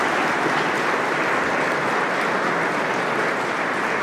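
Audience applauding, a steady even clapping that eases a little toward the end.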